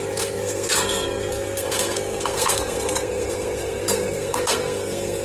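Scattered clicks and light knocks of a plastic hamster house being fitted onto the wire bars of a hamster cage, about half a dozen in all. A steady hum runs underneath.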